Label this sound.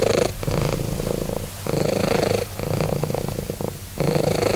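cat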